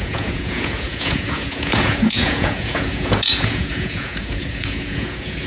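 Wood campfire burning, crackling faintly with scattered small ticks and two sharper pops, one a little under two and a half seconds in and one about a second later.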